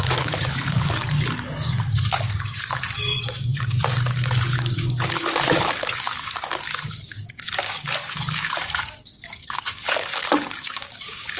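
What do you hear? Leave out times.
Dry sand and cement lumps crumbled and crushed by hand, the gritty powder pattering and pouring into a tub of water with wet sloshing and splashing.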